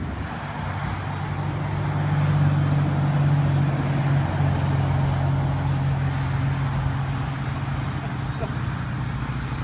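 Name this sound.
hum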